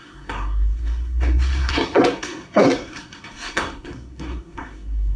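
A serving spoon scraping and clinking in a pot of rice, with scattered short knocks and clatter. The sharpest knock comes near the middle.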